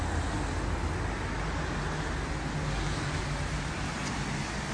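Road traffic on a rain-wet city street: a steady rush of passing vehicles, with a low engine hum joining about one and a half seconds in.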